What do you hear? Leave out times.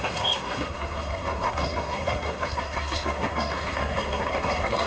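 Crawler bulldozer working: diesel engine running under a dense metallic clatter and squeak of the steel tracks.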